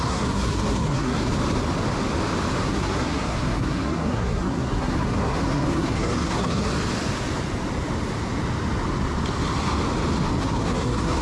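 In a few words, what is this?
surf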